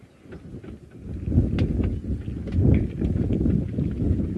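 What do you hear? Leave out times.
Gusty storm wind buffeting the microphone, a low rumbling rush that swells and fades.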